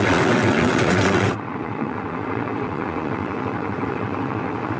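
Humvee engine running as it drives over rough ground. About one and a half seconds in, the sound cuts suddenly to a quieter, duller steady engine noise.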